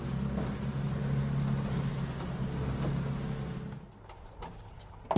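Boat's outboard engine running steadily at speed, with the rush of wind and water over it; the engine noise falls away about four seconds in. A short, sharp knock follows near the end.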